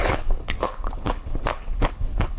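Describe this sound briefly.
Close-miked biting and chewing of frozen durian flesh: many sharp crunchy clicks.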